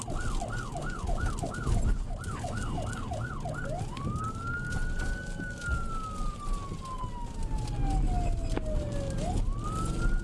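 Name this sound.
police siren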